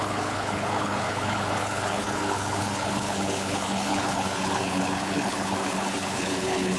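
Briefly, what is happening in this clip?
Wolf Garten ride-on mower's small engine running steadily as the mower drives across grass.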